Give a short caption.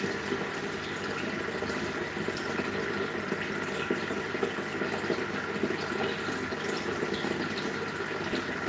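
Aquarium air stones bubbling steadily, a continuous rush of fine bubbles with a faint steady hum under it.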